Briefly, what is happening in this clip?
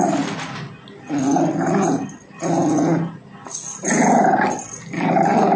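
French Bulldog puppy growling in play while tugging on a rope.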